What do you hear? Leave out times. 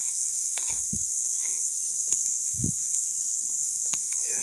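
Steady, high-pitched chorus of insects buzzing in the surrounding vegetation, with scattered faint clicks and a few soft low knocks.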